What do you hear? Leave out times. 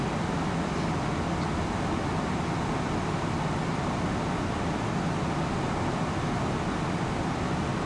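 Steady in-flight cabin noise of a Boeing 777-300ER airliner: an even rush of airflow and engine noise with a low hum beneath it.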